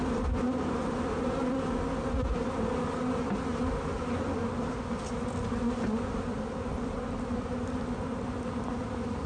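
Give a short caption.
Honeybee swarm buzzing in a steady hum around an open hive box as its frames are lifted, the bees freshly hived and already starting to work. A few light knocks of wooden hive frames being handled.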